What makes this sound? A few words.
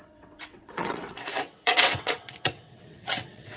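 wallet chain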